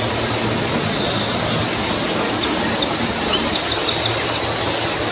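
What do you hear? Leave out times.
Insects chirping in a steady, high-pitched pulsing chorus over a soft background hiss.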